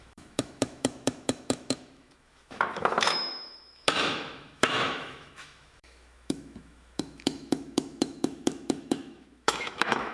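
Cobbler's hammer tapping hobnails into a leather boot sole, in quick runs of light sharp strikes. A few louder strikes ring on and fade between the runs.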